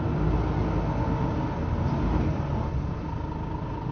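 Single-decker diesel bus heard from inside the saloon while driving along: steady engine and road rumble with a thin steady whine, a little louder in the first couple of seconds.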